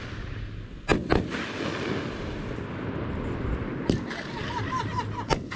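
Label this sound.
firework cake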